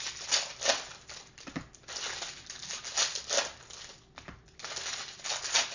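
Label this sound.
card pack wrapper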